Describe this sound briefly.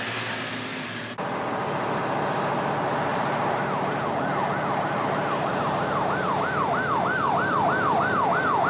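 A vehicle engine running with traffic noise.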